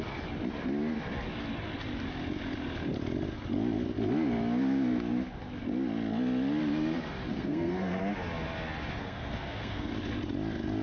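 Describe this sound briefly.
Off-road motorcycle engine heard close up from the rider's helmet, revving up and falling back over and over.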